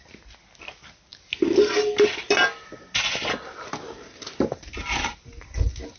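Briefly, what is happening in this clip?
Dishes, pots and cutlery clinking and clattering in irregular bursts.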